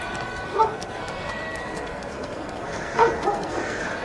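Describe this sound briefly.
A dog barking in short single barks, about five of them, some in quick pairs, over a steady background of several held high tones.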